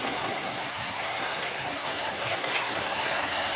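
Steady swishing and sloshing of floodwater as someone wades through it, pushing a small wave ahead, growing slightly louder towards the end.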